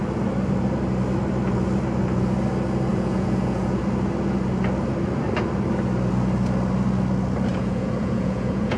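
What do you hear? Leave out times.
JCB 3DX backhoe loader's diesel engine running steadily while the backhoe arm digs.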